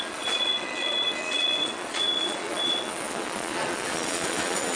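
Hong Kong double-decker electric tram running along its street track, heard from inside the upper deck. A run of about six short, evenly spaced high beeps sounds in the first three seconds. About four seconds in, the rolling noise swells and a thin, high wheel squeal comes in.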